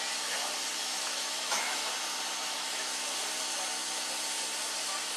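DB class 01 steam locomotive 01 150 standing under steam: a steady hiss of escaping steam over a steady low hum, with one short knock about one and a half seconds in.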